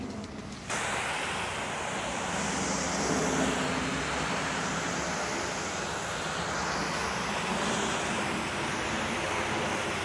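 Low-pressure soft-wash spray wand switched on about half a second in, then a steady hiss of chemical rinse jetting from the nozzle.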